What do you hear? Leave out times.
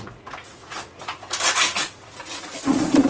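Plastic bag of rapid-setting cement crinkling and tearing as it is ripped open with the corner of a trowel, in several short rustling bursts.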